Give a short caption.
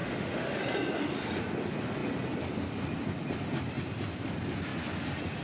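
Double-stack intermodal container train rolling past: the well cars' steel wheels on the rail give a steady rumble and clatter, with brief high-pitched wheel squeals now and then.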